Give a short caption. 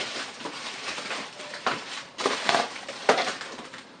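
Plastic packaging crinkling and rustling while packets of tackle are handled, with scattered sharp clicks and knocks.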